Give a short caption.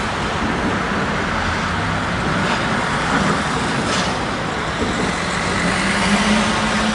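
Steady distant rumble of freight-yard and road traffic.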